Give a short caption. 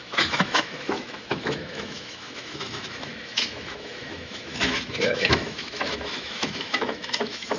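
Hands working a sheet-metal coil-cabinet panel and copper refrigerant lines: irregular light taps, clicks and rattles.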